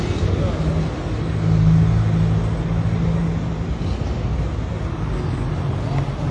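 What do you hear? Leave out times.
Street traffic.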